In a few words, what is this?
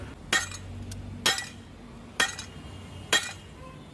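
hammer on anvil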